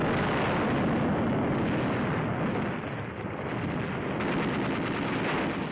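Artillery barrage: a dense, continuous rumble of gunfire and shell bursts with no distinct single shots, easing slightly about three and a half seconds in.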